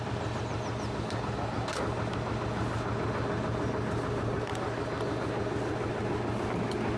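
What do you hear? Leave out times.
A steady low engine hum, like an engine idling nearby.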